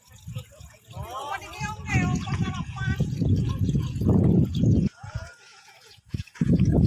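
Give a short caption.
Voices of several people talking and calling at a distance, broken by a few loud bursts of low rumbling noise.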